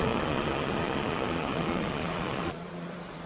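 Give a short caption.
Passenger trains running past station platforms, wheels rolling and clattering over the rails, in abruptly cut segments.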